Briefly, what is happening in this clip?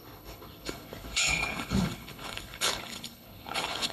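Scattered crunching steps and small knocks on gravel.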